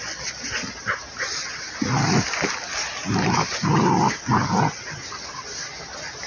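A Labrador and her black Borador puppy play-fighting, with a run of short, low play growls between about one and a half and four and a half seconds in.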